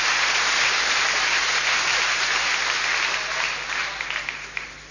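Crowd applauding a point in a table-tennis match, the clapping thinning out and dying away about four to five seconds in.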